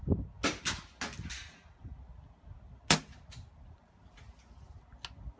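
Pre-charged pneumatic air rifle firing once, a single sharp crack about three seconds in. A quick run of clicks and clacks comes about a second in, and a few fainter ticks follow the shot.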